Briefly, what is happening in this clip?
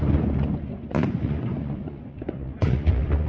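Aerial fireworks shells bursting one after another in sharp, irregular bangs over a low rumble.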